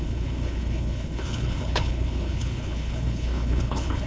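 Steady low hum, with a couple of faint light clicks about two seconds in.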